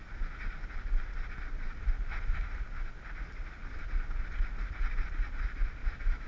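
Handling noise from a GoPro HERO3 strapped to a walking dog's head: a steady low rumble with irregular rustling and scuffing as the camera shifts with each step.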